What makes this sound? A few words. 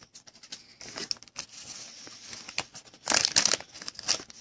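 foil wrapper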